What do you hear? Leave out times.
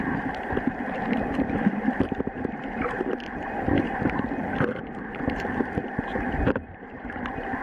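Muffled underwater water noise picked up through a submerged waterproof camera's microphone: a steady dull rumble and wash of moving water, with occasional low thumps and a few brief dips.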